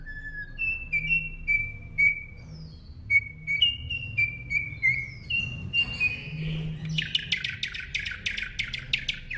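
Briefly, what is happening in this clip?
Northern mockingbird singing: a fast, varied string of short whistled sweeps and chirps, with each phrase repeated a few times before the next.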